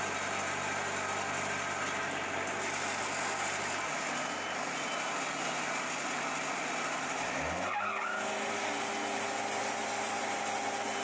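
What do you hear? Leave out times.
Wood-Mizer sawmill's Kubota diesel engine running steadily.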